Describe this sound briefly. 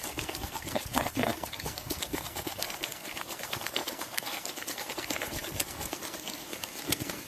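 Kayak paddle strokes: the blades dipping into calm water, with water trickling and dripping off the paddle.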